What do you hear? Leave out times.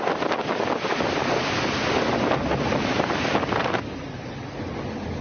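Storm wind gusting hard against the microphone in rapid surges over a steady rush of heavy rain.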